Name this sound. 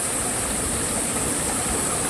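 flowing water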